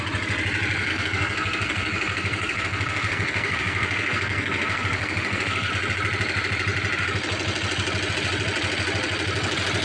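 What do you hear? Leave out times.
Honda CB150R's single-cylinder engine idling with a rough rattle from the cylinder head, which the mechanic thinks sounds like a stretched, slack cam chain or a failed cam chain tensioner.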